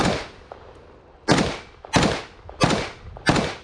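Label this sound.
gunshot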